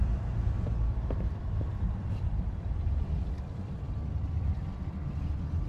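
Car engine idling while the car is stopped, a steady low rumble.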